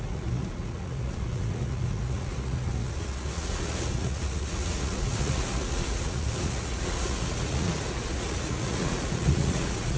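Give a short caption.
Heavy rain on a moving car, heard from inside the cabin over a steady low rumble of tyres and engine.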